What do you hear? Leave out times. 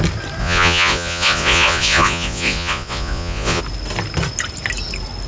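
Hands washing a whole raw chicken in a stainless steel basin of water.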